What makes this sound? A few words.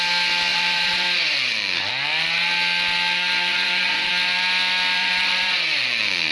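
brush cutter engine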